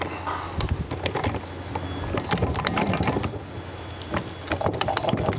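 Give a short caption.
Steel gears, shafts and shift forks of a ProGator transmission gear cluster clinking and knocking against each other and the case as the cluster is worked loose and pulled out, in irregular metallic clicks.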